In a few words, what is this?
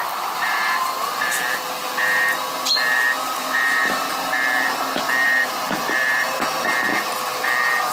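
reversing beeper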